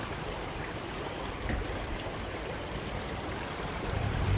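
Shallow, rain-swollen stream running over a gravel bed: a steady rush of flowing water. A low droning sound rises in near the end.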